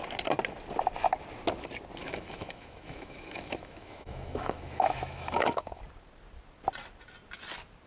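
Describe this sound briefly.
Rotten, punky deadwood being broken apart by hand.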